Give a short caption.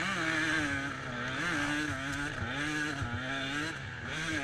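Motocross dirt bike engine ridden hard, heard from a camera mounted on the bike: the revs climb and drop again and again through the gears.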